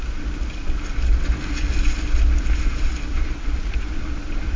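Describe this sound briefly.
Mountain bike ridden along a dirt and leaf-covered singletrack: wind buffeting the camera microphone with a gusty low rumble, tyres rolling over the trail, and the bike rattling and clicking over bumps.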